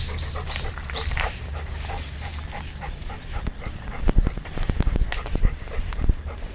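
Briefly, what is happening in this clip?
A golden retriever walking on a leash over asphalt.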